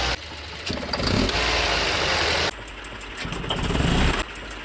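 Volvo B230F four-cylinder engine revved in short blips from idle, each rise cut off sharply as the throttle snaps shut, with a light pinging rattle as the throttle opens: detonation from ignition timing set too far advanced.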